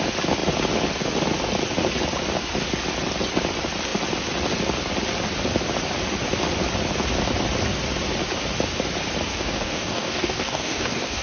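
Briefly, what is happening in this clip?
Heavy rain pouring steadily onto forest leaves and a flooded trail, with boots splashing through the water covering the path.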